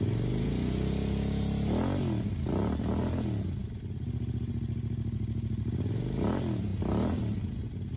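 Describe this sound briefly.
Aprilia Caponord 1200's 90-degree V-twin idling through a Yoshimura R77 carbon slip-on muffler, steady and low.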